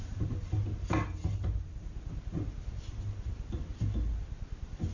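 Irregular clunks, scraping and rattling of metal parts as a tubular exhaust header is worked into place under a car, with one sharper clank about a second in.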